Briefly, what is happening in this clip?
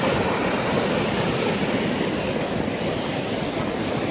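Ocean surf on a sandy beach, a steady wash of noise, with wind buffeting the microphone.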